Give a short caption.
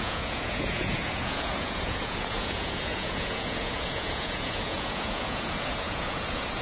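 Bharachukki Falls in full flood: a loud, steady rush of heavy falling water, with wind on the microphone.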